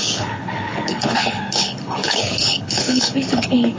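Metal forks clinking and scraping against ceramic bowls and plates as noodles are eaten, in several separate clinks.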